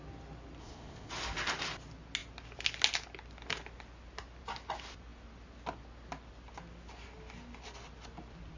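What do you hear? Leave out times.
Plastic food packaging handled as groceries are unpacked.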